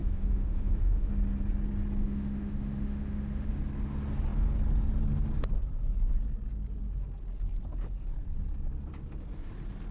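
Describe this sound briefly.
Vehicle engine and road noise heard from inside the cabin while driving: a steady low drone with the engine's hum.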